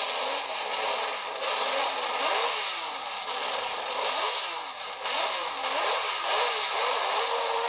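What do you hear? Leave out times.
1967 Honda RA300 Formula One car's 3-litre V12 revved again and again in quick blips, its pitch rising and falling over and over.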